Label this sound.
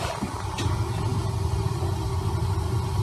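machine hum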